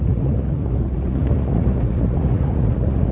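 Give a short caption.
Wind buffeting the camera microphone as a fat bike speeds downhill on snow: a steady low rumbling roar that holds through the run, with a few faint clicks.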